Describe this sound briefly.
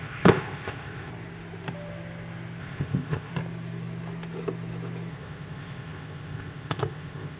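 Steady low hum of a running computer, with a few sharp computer-mouse clicks scattered through it.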